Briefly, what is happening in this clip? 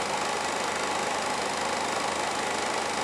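Film projector running with a steady mechanical whir and rattle.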